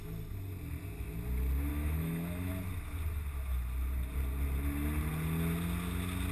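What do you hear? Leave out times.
Mitsubishi Lancer Evolution's turbocharged four-cylinder engine pulling away and accelerating through the gears, its pitch climbing in several rising sweeps.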